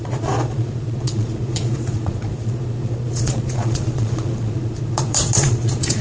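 Scattered small clicks and taps of fingers and fingernails handling the tape and video-cable connector at the back of a laptop LCD panel, louder and more frequent from about four and a half seconds in. A faint steady low hum lies beneath.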